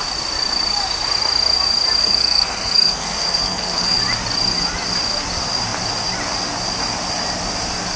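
An insect singing a high, steady trill that about two seconds in breaks into regular pulses, two or three a second, over a faint low hum.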